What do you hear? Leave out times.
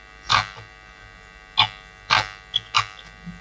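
Computer keyboard keys tapped one at a time.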